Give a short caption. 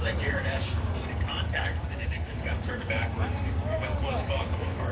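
410 sprint car engines running at low speed in a steady low rumble as the field circles under caution, with spectators' voices nearby.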